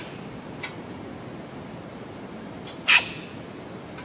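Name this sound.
magpie-jay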